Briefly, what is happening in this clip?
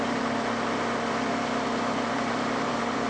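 Konig SD-570 four-cylinder two-stroke engine driving a three-bladed wooden propeller, running steadily in flight.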